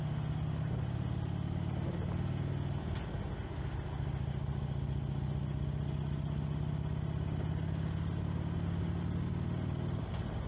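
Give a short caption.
Harley-Davidson Road King's V-twin engine running steadily while cruising in freeway traffic, heard from the rider's seat.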